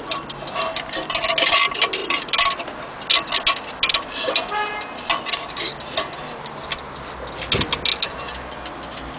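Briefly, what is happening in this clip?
Antique French mantel clock's brass movement ticking, mixed with irregular clicks and knocks from handling the case and its brass back door. A few short ringing tones sound now and then.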